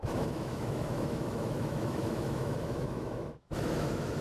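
Hot air balloon's propane burner firing: a loud, even blast that starts abruptly, runs about three and a half seconds, cuts off for a moment and then fires again.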